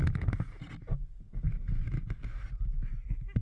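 Wind buffeting a GoPro camera's microphone in gusts, with scattered knocks and scrapes as the model plane it is mounted on is handled.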